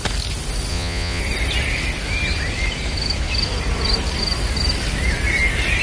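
Forest ambience: a high, steady insect trill that pulses in stretches about halfway through, with scattered short chirps over a constant hiss.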